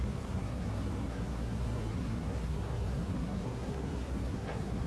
Soundscapes > Urban
interior top floor 20250428 2
Part of my "home ambience journal" pack, documenting an urban location over time under different environmental conditions. See the pack description for more about this location and its sonic characteristics. The ambiance of the top floor / garret of a house in the Central Hill neighborhood of Somerville, Massachusetts, in the Boston region. The windows are open; one on the left of the stereo image, and one, a skylight, on the right. Recorded on 2025-04-28 at about 14:50. It was a sunny, clear spring day, temperature 75F / 24C, low humidity. Audible elements:
distant traffic from the elevated I-93 highway
motor vehicles on nearby streets, including truck "back up" alarm
very faint voices and sounds of human activity
motors and fans
wind
distant passing MBTA Green Line train (mass transit trolley)
distant passing Amtrak train
distant jet aircraft
faint, distant bird calls: probably House Sparrow
Recorded with a Sony PCM-D50, with mics in the 120-degree (wide) position.